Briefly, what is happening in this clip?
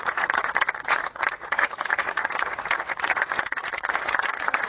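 A group of people applauding: many hands clapping together in a dense, steady patter that stops abruptly.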